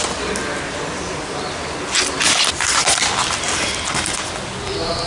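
Pages of a hardcover graphic novel being turned and the book handled: a few short paper rustles, about two seconds in, around three seconds, and once more a second later.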